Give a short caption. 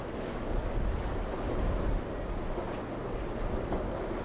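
Wind buffeting the microphone over choppy surf.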